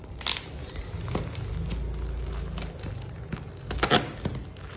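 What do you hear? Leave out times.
A plastic courier mailer wrapped in packing tape being torn open by hand: continuous crinkling of plastic film with irregular sharp rips and crackles.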